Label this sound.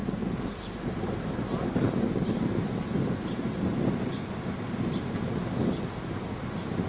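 diesel locomotive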